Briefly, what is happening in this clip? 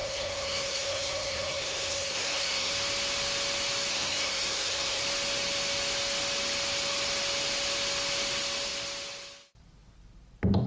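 Sandblasting cabinet's blast gun hissing steadily as a jet of corundum abrasive strips a rusty steel hammer head, with one steady tone running under the hiss.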